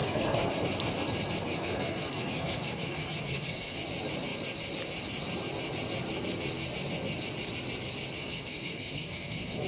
Monsanto Forest Park, Lisboa, Portugal - #WLD2016 Monsanto Soundwalk listening point 1
#WLD2016
sound notes: soundscape close and loud, doors slamming, car tires reveal the surface they are driving on, voices and shrieks of children, cicada mating calls come in loud waves, an airplane descends, a group of teenage hikers, boots stomping on fallen pine needles